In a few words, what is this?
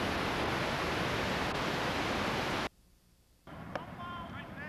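tape hiss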